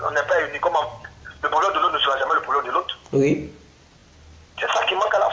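Speech only: a man talking in short phrases with pauses between them.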